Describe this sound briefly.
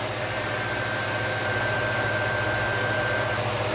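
Steady hiss and low electrical hum.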